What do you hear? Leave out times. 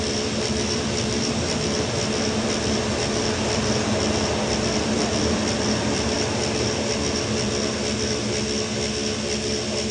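Dump truck's diesel engine idling steadily, heard from inside the cab, with an even low pulsing and a steady high whine over it.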